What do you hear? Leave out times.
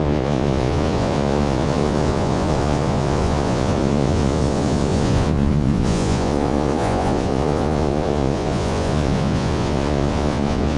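Steady, loud rush of wind on the microphone of a camera mounted on a hang glider's wing in flight: the airflow over the glider buffeting the mic.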